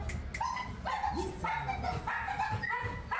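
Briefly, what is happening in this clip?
Pit bull puppies yipping and whining, in many short high calls one after another.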